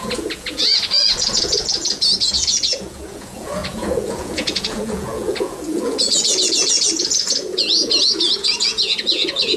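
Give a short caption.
Caged Eurasian siskins singing.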